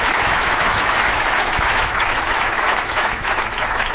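Audience applauding, a dense even clapping that starts to thin out toward the end.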